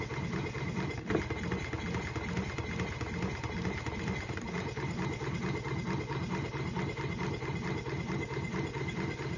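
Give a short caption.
Stuart Turner Swan twin-cylinder marine steam engine running on compressed air, its exhaust beat and moving parts making an even, rhythmic mechanical clatter.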